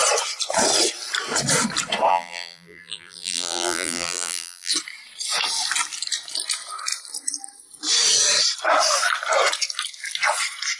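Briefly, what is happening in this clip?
Close-miked eating of chicken and rice.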